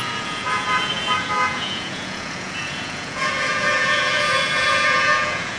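Busy intersection traffic with vehicle horns honking: a few short toots about half a second in, then a long steady horn blast of about two seconds, over the running noise of motorbikes, auto-rickshaws and cars.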